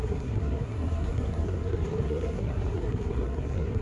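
Bombardier Innovia APM 100 rubber-tyred people mover running along its guideway, heard from inside the car: a steady low rumble with a constant hum over it.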